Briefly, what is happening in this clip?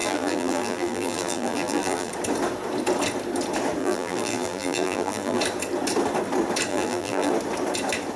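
Beko WMB81445L washing machine drum tumbling a wet load in the wash stage before heating: steady churning of laundry in the turning drum, with frequent sharp clicks.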